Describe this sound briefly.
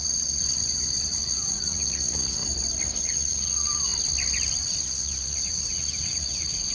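Steady high-pitched insect chorus of crickets or cicadas.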